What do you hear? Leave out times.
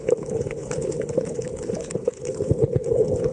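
Underwater ambience picked up by a camera in its housing on a reef: a steady low hum with constant fine crackling and ticking.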